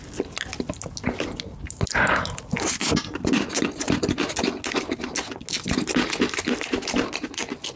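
Close-miked chewing of a mouthful of chocolate cake, with frequent wet mouth clicks and crunches.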